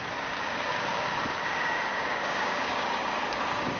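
A car engine idling steadily.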